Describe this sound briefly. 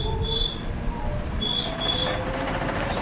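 Steady low rumble of an e-rickshaw riding along the road, heard from inside the cab.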